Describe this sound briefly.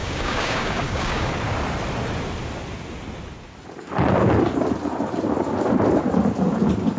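Thunderstorm: a steady hiss of heavy rain with several sharp thunder cracks.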